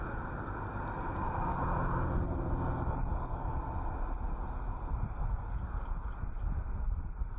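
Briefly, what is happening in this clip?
Strong wind buffeting the camera microphone.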